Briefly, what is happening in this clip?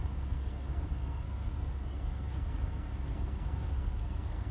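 Steady low drone of a cargo truck's engine and tyres on a wet road, heard inside the cab.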